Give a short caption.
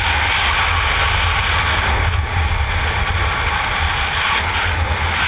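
Wind rushing over a helmet-mounted camera's microphone during a parachute canopy descent.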